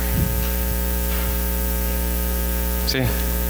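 Steady electrical mains hum, with a faint low knock about two-thirds of half a second in.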